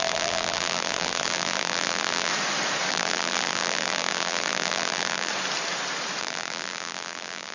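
Parts-washer solvent running from the hose nozzle and splashing over a cylinder head into the tank, a steady hiss that fades out near the end.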